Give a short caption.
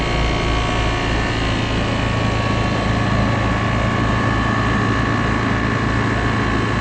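New Trane XR 4-ton air conditioner condensing unit running: its compressor and condenser fan make a steady hum with fixed tones and a low, even pulsing, the unit in normal cooling operation.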